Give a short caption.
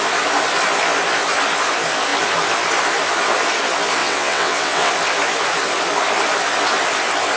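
Shallow, rocky stream rushing steadily over stones.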